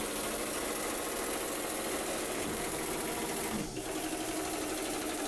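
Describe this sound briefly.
A 5cc two-cylinder double-acting oscillating (wobbler) steam engine running steadily at speed, a fast, even mechanical clatter.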